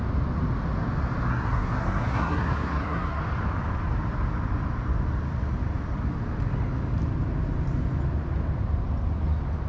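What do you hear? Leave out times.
City road traffic heard from a moving electric scooter, with a steady wind rumble on the microphone; vehicles swell past a few times.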